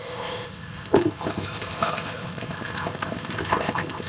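Wet splashing and dripping in a shallow muddy pool as a climbing perch is handled and taken out of it: one sharp slap about a second in, then small drips and wet clicks.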